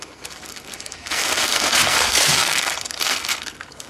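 A sheet of paper crinkling and rustling as hands press pie dough through it to lay the top crust. It builds from about a second in, is loudest around the middle, and trails off into a few crackles.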